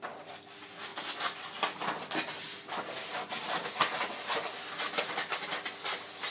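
Paper rustling and crinkling as a roll of white paper is unrolled and handled on a kitchen counter, with scattered small knocks.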